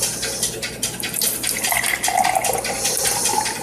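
Coffee pouring from a glass French press into a mug, a faint trickle of liquid.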